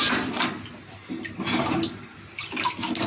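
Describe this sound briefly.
Water dripping and splashing in a water tank, with irregular clicks and knocks of pliers working on a brass float valve fitted to PVC pipe.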